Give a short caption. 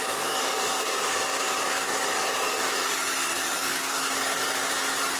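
Handheld hair dryer switching on and running steadily, a rush of air over a low steady hum.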